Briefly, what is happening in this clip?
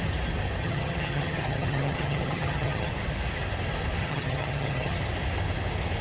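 Covered hopper cars of a long CSX freight train rolling past, a steady rumble of steel wheels on the rails.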